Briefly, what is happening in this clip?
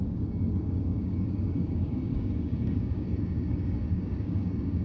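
Steady loud rumble of a Boeing 767-400's jet engines and rushing air, heard inside the cabin, with a thin high whine throughout.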